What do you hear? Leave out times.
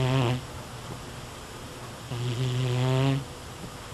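A sleeping black-and-white cat snoring.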